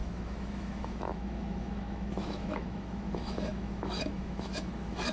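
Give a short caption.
Chef's knife blade scraping chopped cilantro across a plastic cutting board into a bowl.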